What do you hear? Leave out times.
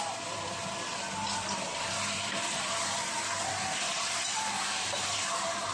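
Chicken pieces sizzling in a pot on a gas stove while being turned and stirred with a wooden spatula, with a steady hiss of frying.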